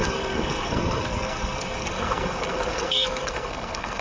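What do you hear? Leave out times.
Electric scooter riding on asphalt, picked up by a camera mounted low on the deck.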